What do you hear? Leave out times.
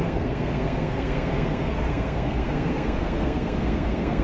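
Paint spray booth ventilation running: a steady, even rumble and rush of moving air.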